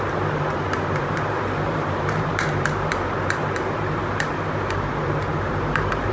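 Small plastic toy pieces handled by hand, giving a handful of sharp light clicks and taps over a steady low background hum.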